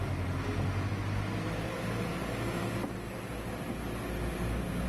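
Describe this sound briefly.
Northern Ireland Railways CAF diesel multiple unit approaching and running past along the platform: steady underfloor diesel engine note with wheel and rail noise.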